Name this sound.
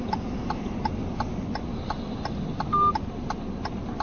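car indicator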